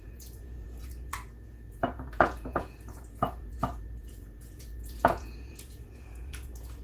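A silicone basting brush dabs a thick yogurt marinade onto raw chicken skewers, giving a scatter of soft wet squishes and small clicks, with a few sharper taps as the brush meets the dish and bowl.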